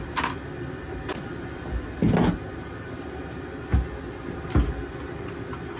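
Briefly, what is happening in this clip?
Scattered knocks and clatters of kitchen work in a small wood-panelled caravan kitchen: cupboard doors opening and shutting and things being set down on the wooden counter.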